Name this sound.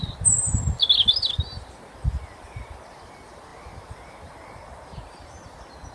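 songbird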